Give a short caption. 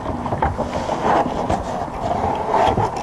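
Handling noises of a person shifting about in a kayak: a few sharp knocks and taps, with short stretches of rustling in between.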